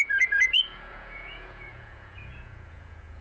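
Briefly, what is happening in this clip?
White-rumped shama (murai batu) singing.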